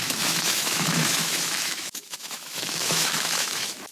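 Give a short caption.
Gritty gray reformed gym chalk, mixed with black sand, crushed and crumbled by hand. The chalk gives a run of gritty crunches one after another, with dust and grains sifting down between them.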